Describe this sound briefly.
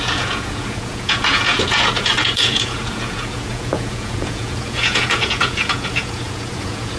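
Dry cat kibble rattling and clicking against the plastic tiers of a Catit Senses 2.0 Food Tree as a cat paws and noses at it, in three short bursts of clicks.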